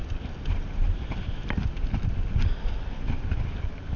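Mountain bike rolling along a tarmac path, heard from a camera on the rider: a low rumble with irregular light knocks and rattles as the bike goes over the surface.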